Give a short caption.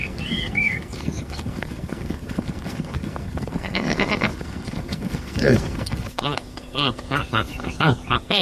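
Mostly near quiet, with faint sheep bleats.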